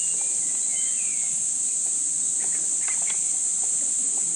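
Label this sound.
insects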